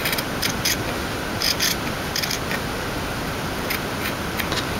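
Scissors snipping through folded checked fabric: a handful of short, faint, crisp cuts, spaced unevenly.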